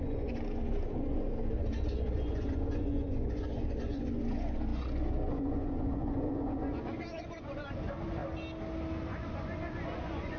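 An engine running steadily under crowd voices; about six and a half seconds in its note changes and settles higher.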